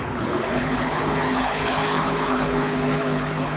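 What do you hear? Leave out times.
Monster truck's supercharged V8 engine revving hard up and down through freestyle wheelies.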